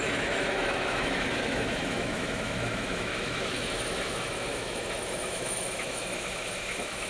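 Road and traffic noise inside a car's cabin, fading steadily as the car slows to a stop.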